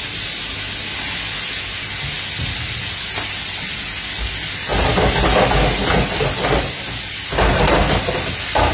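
Prawns and asparagus frying in oil in pans on a gas hob, a steady sizzle. About halfway through and again near the end it is joined by louder handling noise with a few sharp knocks.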